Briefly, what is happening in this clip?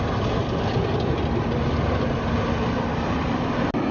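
New Holland track combine harvesting wheat, heard close: the steady, even running of its engine and threshing machinery as the header cuts standing wheat.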